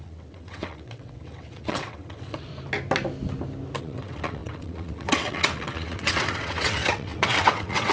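A cardboard window box for an action figure being handled and opened, with scattered taps and clicks of card and plastic. From about five seconds in there is a denser run of rustling and crinkling as the clear plastic tray is slid out. A faint steady low hum sits underneath.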